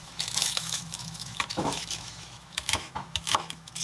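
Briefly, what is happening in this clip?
Chef's knife cutting bacon on a wooden cutting board, the blade knocking sharply on the board, first irregularly.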